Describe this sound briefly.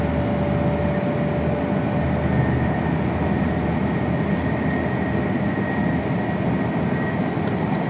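Cabin noise inside a Tohoku Shinkansen train running at speed: a steady rush of running and wind noise, with faint whines that climb slowly in pitch.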